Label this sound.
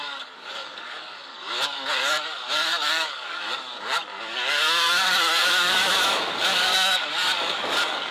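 motorcycle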